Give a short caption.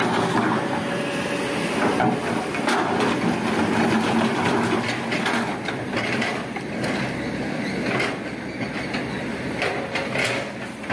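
Kobelco hydraulic excavator's diesel engine running and working under load, its pitch rising and falling as it digs, with repeated clatter and knocks of stone and soil.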